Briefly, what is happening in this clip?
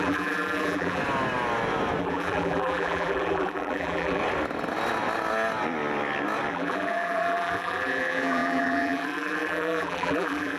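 1994 Kawasaki KX 125's single-cylinder two-stroke engine under way, accelerating hard. Its pitch climbs and drops back again and again as it is ridden up through the gears.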